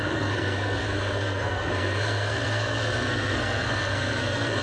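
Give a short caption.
Big-block dirt modified's V8 engine running hard at racing speed, heard from the in-car camera as a loud, steady drone with only slight rises and dips.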